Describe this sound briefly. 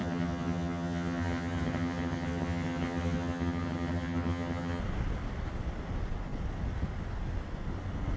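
BMW R 1250 GS Adventure's 1254 cc boxer-twin engine pulling along at highway speed under heavy wind rush.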